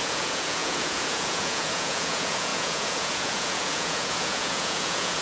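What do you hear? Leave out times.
Steady rushing of an 8 m waterfall that a rock splits into two streams, falling into a plunge pool. It is a constant, even hiss of water with no change in level.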